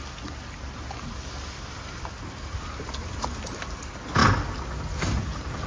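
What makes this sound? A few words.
bird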